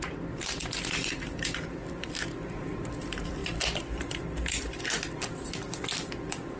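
Clear plastic bags crinkling and crackling as they are handled, in irregular sharp crackles starting about half a second in.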